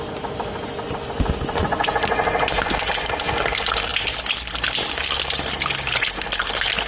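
A twin-shaft metal shredder runs with a steady hum. From about one and a half seconds in, its blades crush and tear a liquid-filled plastic bottle, with dense crackling of plastic as the contents gush out.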